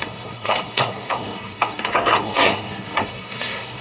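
Scattered light clicks and taps at a stovetop while cooking, coming irregularly about two or three a second.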